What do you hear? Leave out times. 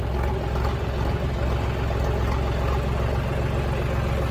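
Dumper truck engine running steadily.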